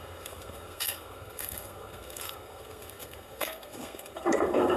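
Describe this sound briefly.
Scattered small clicks and scrapes.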